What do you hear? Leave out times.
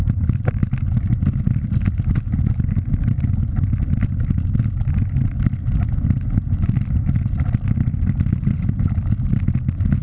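Steady wind rumble buffeting the bike-mounted camera's microphone while riding a mountain bike down a loose gravel track, with a fine rattle of tyres and bike over the stones.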